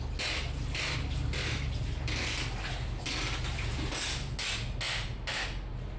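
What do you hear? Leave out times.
String mop being worked and wrung over a plastic mop bucket.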